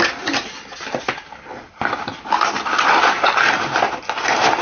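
Cardboard box and paper packaging being handled: rustling, scraping and small knocks as the wrapping is pulled out of the box, busier from about two seconds in.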